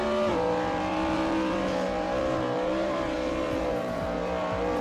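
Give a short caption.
Rock buggy engine revving in short bursts.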